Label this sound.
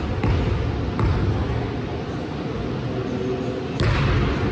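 basketball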